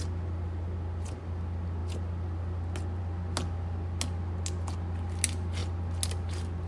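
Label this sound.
slime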